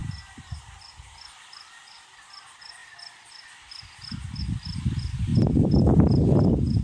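A cricket chirping in a steady even rhythm, about three high chirps a second. About four and a half seconds in, a louder low rushing noise swells up for about two seconds, louder than the chirping.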